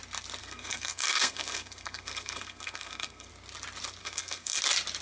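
Thin clear plastic wrapping crinkling and tearing as it is pulled off a small pin by hand. A loud rip comes about a second in and two more come near the end, with faint rustling between.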